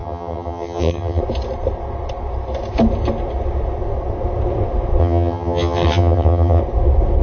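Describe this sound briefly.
Wind buffeting an outdoor webcam microphone.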